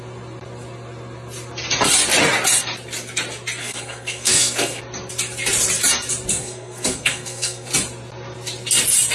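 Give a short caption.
Steady low hum.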